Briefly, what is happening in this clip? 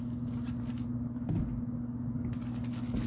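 Plastic-wrapped bolts of quilting fabric being handled and set down.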